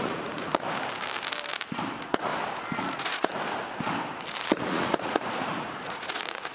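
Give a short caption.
Fireworks display: a rapid, continuous run of sharp bangs and crackles from shells bursting overhead.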